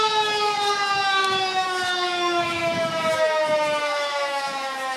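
Fire truck siren winding down: one long, steady wail whose pitch falls slowly throughout while it fades.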